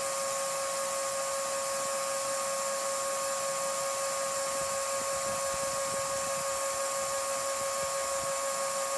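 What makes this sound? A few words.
vacuum cleaner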